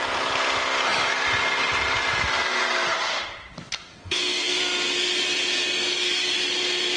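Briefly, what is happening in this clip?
Milling machine end mill cutting a notch into a cast-iron pillow block bearing housing: a steady machine hum with many tones over a rough low rumble from the cut.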